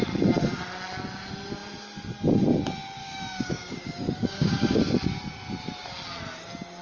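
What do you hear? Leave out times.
Electric Align T-Rex 150 micro helicopter flying at a distance: a thin motor-and-rotor whine that wavers up and down in pitch as it manoeuvres. Several loud bursts of wind rumble on the microphone come and go over it.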